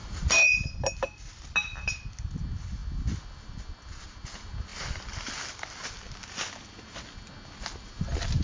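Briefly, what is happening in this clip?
Air rifle fired at a glass wine bottle.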